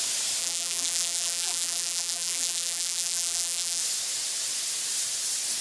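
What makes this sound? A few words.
hiss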